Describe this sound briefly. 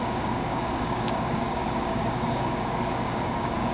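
Electric soldering gun humming steadily while it heats the solder joint between the alternator's voltage regulator and rectifier. A few faint ticks sound over the hum.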